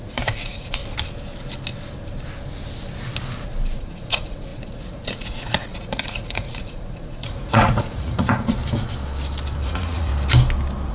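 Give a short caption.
Stiff cardstock photo cards handled by hand over a wooden table: scattered light clicks and rustles as the stacks are shifted and leafed through.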